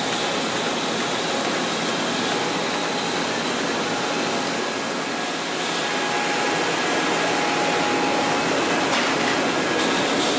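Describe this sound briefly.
Web printing press running at speed, with its paper web streaming over the rollers: loud, steady machine noise with faint steady whines.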